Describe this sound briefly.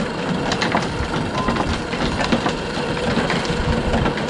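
Inclined manure conveyor of a cowshed barn cleaner running, unloading manure and straw: a dense, steady clatter and rattle of chain and slats with many small knocks over a steady motor hum.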